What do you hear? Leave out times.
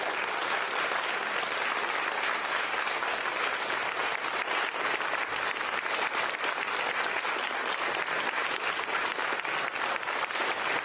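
A conference audience applauding: steady, sustained clapping from many hands.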